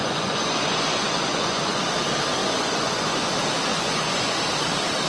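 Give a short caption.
Tōhoku Shinkansen train pulling into a station, growing louder as it comes in.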